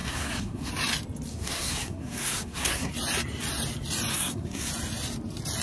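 A cloth rag scrubbing back and forth on rough concrete, about two strokes a second, wiping up spilled motor oil.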